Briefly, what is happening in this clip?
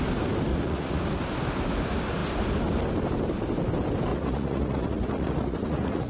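Wind buffeting the microphone: a loud, steady rushing noise, heaviest in the low end, that flutters constantly.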